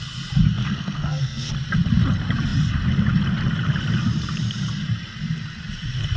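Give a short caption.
Underwater sound of scuba divers heard through the camera housing.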